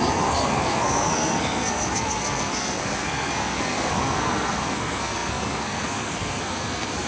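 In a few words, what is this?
dam waterfall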